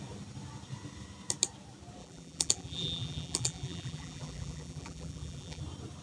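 Computer mouse button clicks, each a quick press-and-release double click, three times about a second apart, over a low steady hum.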